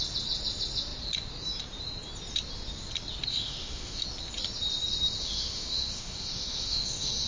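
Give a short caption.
Garden songbirds singing.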